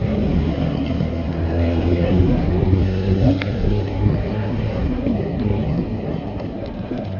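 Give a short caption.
Rough rattling rumble of wheels rolling fast down a steep cobblestone road.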